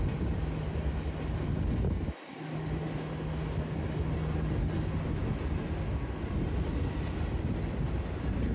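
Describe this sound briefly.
Union Pacific train passing close by.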